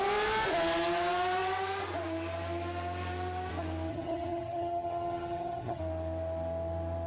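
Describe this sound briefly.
Drag-racing sport motorcycles, their engines running steadily at the starting line.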